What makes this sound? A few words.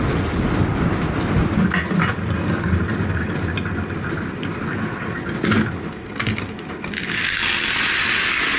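pouring gravel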